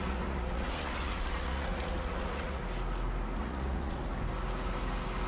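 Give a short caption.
An engine running steadily with a constant hum, with scattered light clicks and knocks close by throughout.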